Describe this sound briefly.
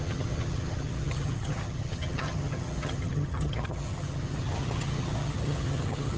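Stream water pouring over a low concrete weir into the pool below, a loud, steady rush of falling water.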